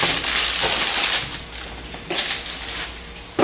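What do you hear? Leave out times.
Clear plastic bag crinkling as a laptop power adapter and its cord, wrapped in it, are handled and lifted out of a cardboard box.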